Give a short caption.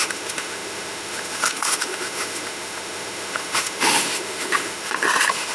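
Hard plastic pieces of a Twist Ball puzzle clicking and clacking at irregular intervals as they are handled and fitted together.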